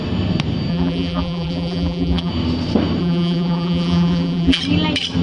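A metal spatula scrapes and spreads ice cream across the frozen steel plate of a rolled-ice-cream machine, with a few sharp taps of the spatula on the metal, most of them near the end. A steady mechanical hum runs underneath.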